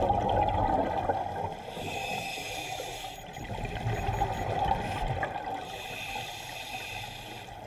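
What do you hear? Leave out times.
Scuba diver breathing through a regulator underwater.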